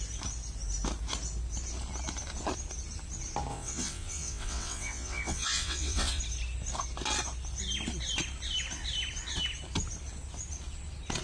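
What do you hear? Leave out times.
Steel shovel blades chopping and scraping into earth, with scattered sharp strikes.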